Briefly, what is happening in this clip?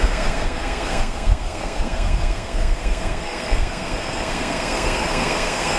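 Airbus A350-900's Rolls-Royce Trent XWB-84 turbofans at idle thrust while taxiing: a steady high whine with several held tones over an uneven low rumble.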